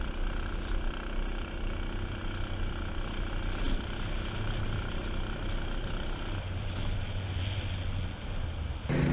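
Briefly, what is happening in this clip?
Go-kart's single-cylinder Honda GX engine running under way, heard from on board.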